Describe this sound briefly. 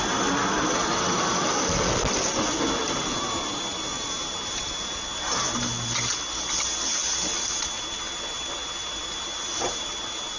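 Steady engine and road noise heard inside a moving vehicle, with a thin, steady high whine throughout.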